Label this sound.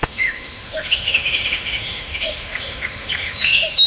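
bird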